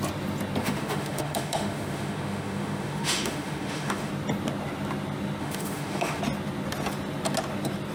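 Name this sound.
paint brush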